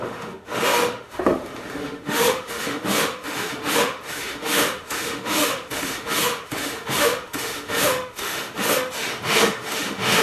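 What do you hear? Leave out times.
Handsaw cutting across a walnut board on a saw bench.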